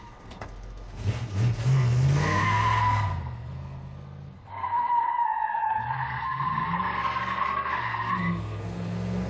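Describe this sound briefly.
Muscle car tyres squealing in two long skids.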